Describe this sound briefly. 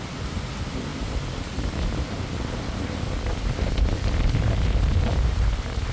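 Heavy rain pouring steadily.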